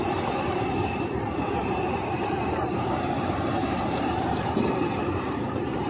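Steady roar of commercial wok burners and kitchen exhaust fans running at full blast.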